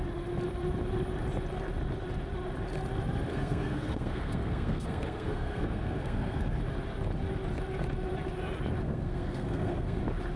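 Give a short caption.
Wind noise on the microphone of a moving e-bike, with a steady low hum that fades out and comes back.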